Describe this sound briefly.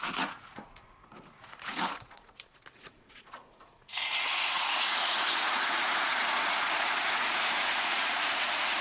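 A kitchen knife chops garlic chives on a wooden cutting board, a few sharp cuts.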